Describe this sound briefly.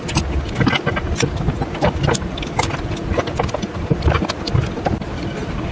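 Irregular clicks, taps and rustling of hands working at a bench: opened hard-disk drives being pressed into a wooden case with double-sided tape, the tape backing peeled and the drive wires handled.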